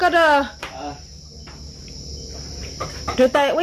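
Crickets chirring steadily in one continuous high-pitched drone, with a man's voice talking over it in the first second and again near the end.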